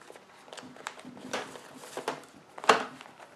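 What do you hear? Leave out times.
Cloth roll of a Swiss rifle cleaning kit being untied and unrolled by hand: rustling cloth and ties with scattered light knocks and clicks from the tools inside.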